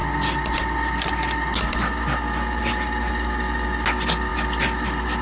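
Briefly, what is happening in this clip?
Dog rolling and wriggling on its back on bedding: soft rustling and scratching.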